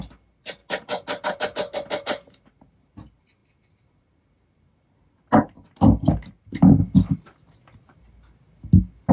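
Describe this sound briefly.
Handling noises from a small plastic electric coffee grinder as its parts are twisted, taken apart and set down.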